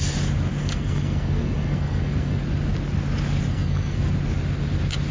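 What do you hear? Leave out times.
An engine running steadily, a low even drone that holds one pitch throughout, over wind and surf noise.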